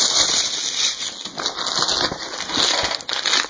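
Clear plastic bag of metal miniature parts crinkling and rustling as it is handled, with many small crackles and clicks.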